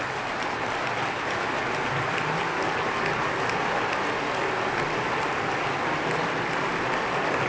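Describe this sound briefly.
Sustained applause from the large assembly of parliamentarians.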